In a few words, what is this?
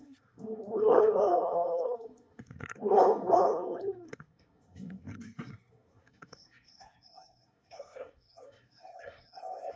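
dog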